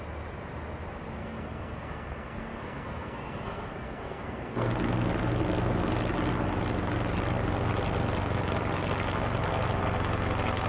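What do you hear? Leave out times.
Steady background rumble of city vehicles.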